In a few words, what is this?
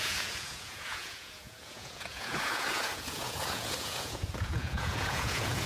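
skis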